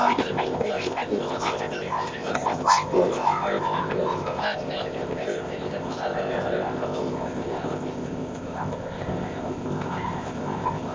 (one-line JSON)
{"title": "L'Hocaille, Ottignies-Louvain-la-Neuve, Belgique - Following children", "date": "2016-03-18 12:40:00", "description": "Following children, crossing the city during the lunch time.", "latitude": "50.67", "longitude": "4.61", "altitude": "121", "timezone": "Europe/Brussels"}